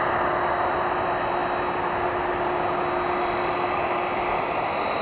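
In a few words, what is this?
jet engine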